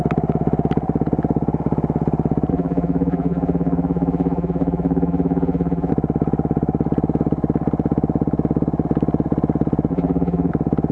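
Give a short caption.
Enduro motorcycle engine running steadily at low, near-constant revs, its pitch dipping slightly a couple of times, with scattered light clicks and knocks over it.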